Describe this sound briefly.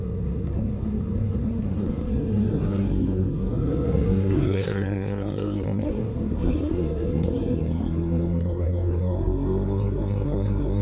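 Single-cylinder engine of a SYM Jet 4 125 cc scooter running under way, heard from the rider's seat.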